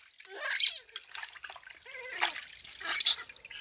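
Water splashing and trickling in a plastic basin as a hand scoops and pours it over a baby monkey, in several separate splashes.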